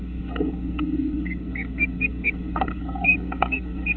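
A bird chirping: a run of short, evenly spaced arched notes, about three a second, starting about a second in, with a few more near the end. Several soft ticks and taps fall among the notes.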